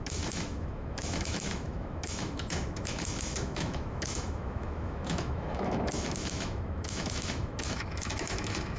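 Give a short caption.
An old Underwood manual typewriter.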